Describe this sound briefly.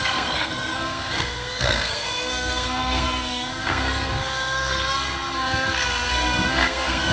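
Goblin RAW 700 Nitro RC helicopter flying, its nitro glow engine and rotor blades running hard. The pitch keeps swinging up and down as it manoeuvres.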